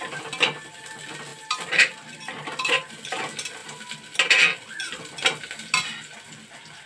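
Metal spoon scraping and stirring in an aluminium pot as onions fry in hot oil, with a light sizzle underneath; the scrapes come irregularly, about once a second, some louder than others.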